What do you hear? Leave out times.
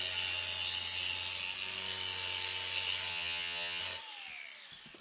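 Angle grinder grinding the steel end of a hydraulic top link cylinder, a steady high motor whine over harsh grinding.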